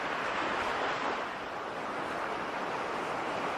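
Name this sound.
rushing noise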